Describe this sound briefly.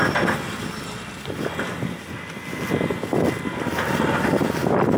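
Tracked hydraulic excavator working its arm and bucket: the engine runs steadily under a faint hydraulic whine, with irregular louder surges and scrapes.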